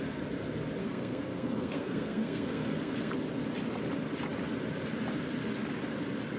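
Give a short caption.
Zoomlion FH100 Speedster combine harvester running steadily with a constant engine drone as it cuts rice.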